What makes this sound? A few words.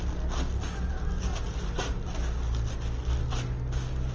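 plastic bag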